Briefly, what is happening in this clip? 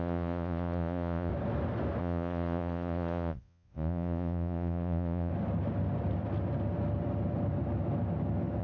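Loud, steady drone of a fishing trawler's engines and machinery.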